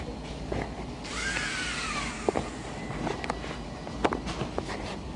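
Small electric motors of a toy robot car whirring in a short burst from about one to two and a half seconds in, the pitch rising and then falling as they speed up and slow down. Scattered sharp clicks and taps stand out over a low steady rumble.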